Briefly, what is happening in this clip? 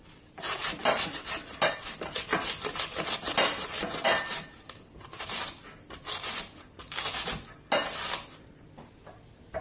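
Raw potato grated on a stainless-steel box grater, a fast run of rasping strokes that pauses briefly and resumes as slower, separate strokes.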